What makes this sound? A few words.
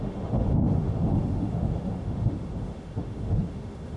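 wind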